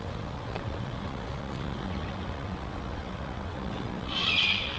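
Steady low hum of an approaching V/Line N class diesel locomotive still out of sight, with a short, high-pitched animal call about four and a half seconds in that is the loudest sound.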